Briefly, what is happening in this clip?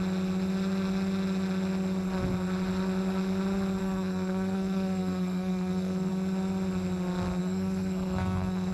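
Quadcopter drone on an F450 frame: its four brushless motors and propellers hum steadily, heard close up through the SJ4000 action camera mounted on the drone.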